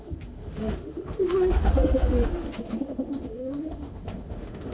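Domestic pigeons cooing, several low wavering coos overlapping one another.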